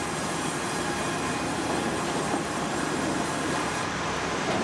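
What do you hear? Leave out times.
Hardwood sawmill machinery running steadily: the continuous din of the sawing line and its powered roller conveyors moving oak cants and boards.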